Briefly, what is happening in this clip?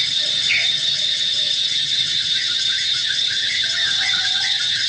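Birds chirping: repeated short falling chirps over a steady high buzz.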